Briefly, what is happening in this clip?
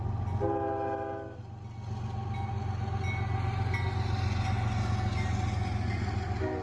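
Heavy freight train passing close by.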